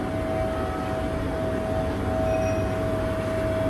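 Side-channel vacuum pump for a CNC router's vacuum table running: a steady whine over an even rush of air, holding vacuum on the table.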